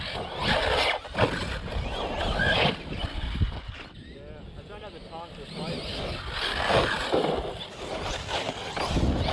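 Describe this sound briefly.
1/8-scale Team Corally Kronos XTR RC car with a 6S brushless motor, driven over small dirt jumps: the motor and drivetrain whine in several throttle bursts, along with the tyres on dirt and grass.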